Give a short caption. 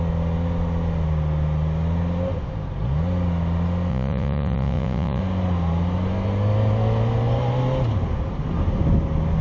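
Motorcycle engine running under way.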